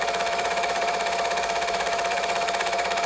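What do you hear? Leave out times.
Double 8mm film projector running: a steady motor whir with one constant tone, and a few faint clicks.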